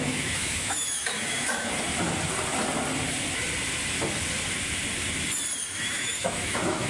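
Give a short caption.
Automatic lumber stacker running: steady machinery noise, with repeated short air hisses from its pneumatic cylinders and knocks and clatter of wooden boards being handled.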